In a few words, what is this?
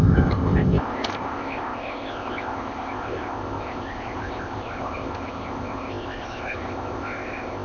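bird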